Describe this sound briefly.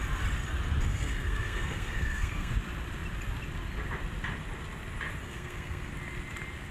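Hydraulic excavator at work digging in a pit: a steady low engine rumble with short high metallic squeaks and a few sharp knocks from the arm and bucket.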